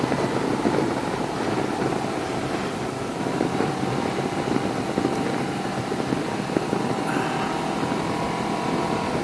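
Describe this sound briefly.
Can-Am Ryker three-wheeler cruising along a road: a steady mix of engine and road noise.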